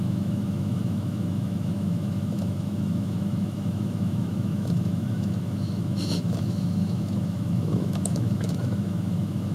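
Steady low hum in the background, with a few computer keyboard keystrokes about six seconds in and again around eight to nine seconds in as a command is typed.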